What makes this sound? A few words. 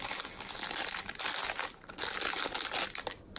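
plastic bag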